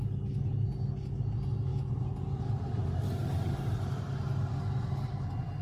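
Steady low rumble of a car heard from inside its cabin, with a brief rise in hiss about two and a half to three and a half seconds in.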